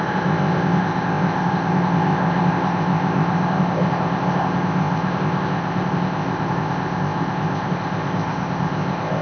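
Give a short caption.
Heavy diesel truck engine running steadily, a constant low hum, with the hiss of hose water spraying over it.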